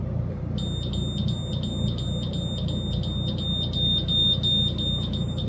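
Forensics Detectors portable carbon monoxide detector sounding its alarm, a high-pitched beep repeating quickly and evenly, about four times a second, starting about half a second in. It is alerting to carbon monoxide from burning material, its reading in the twenties of ppm.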